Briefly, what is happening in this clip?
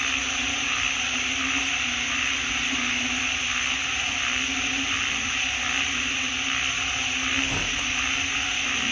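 Steady outdoor forest background: an even hiss with a low, slightly wavering hum underneath.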